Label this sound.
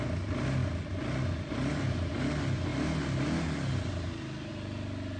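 ATV engine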